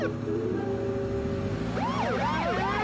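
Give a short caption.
Police siren sounding in short repeated bursts of quick rising-and-falling yelps, about five bursts.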